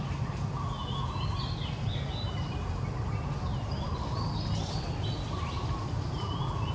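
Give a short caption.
Wild birds chirping and calling continuously over a steady low background rumble.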